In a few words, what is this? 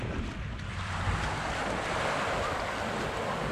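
ocean waves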